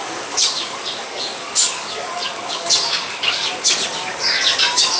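Several sparrows chirping in a steady stream of short, high chirps, a few of them louder than the rest.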